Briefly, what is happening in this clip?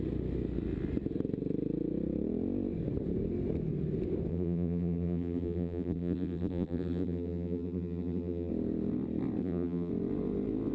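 250 cc motocross bike engine at full riding pace, revving up and dropping back again and again through the gears, with wind and rumble on a helmet-mounted microphone.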